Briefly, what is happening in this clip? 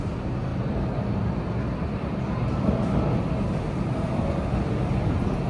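Vintage R33/R36 New York subway cars running along the track: a steady, loud rumble of wheels and running gear with a low hum underneath.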